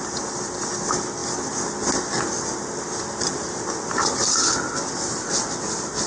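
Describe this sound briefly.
Small handling noises as fingers press and rub a self-adhesive decal onto a cardboard model-rocket body tube: scattered light taps and rustles.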